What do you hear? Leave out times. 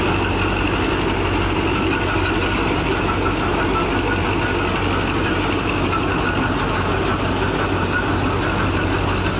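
Farmtrac 6055 tractor's four-cylinder diesel engine running steadily with its mounted Panesar TMC 800 combine harvester. It is a continuous, even drone with a steady low hum.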